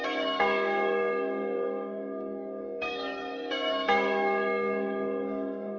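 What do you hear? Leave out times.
A frame of six bronze church bells cast by Francesco De Poli in 1994 and tuned in a major sixth, swung and rung by hand in the Bolognese style.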